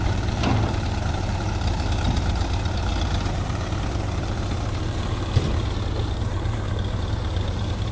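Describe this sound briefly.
Case backhoe loader's diesel engine running at idle just after starting, a steady low rumble.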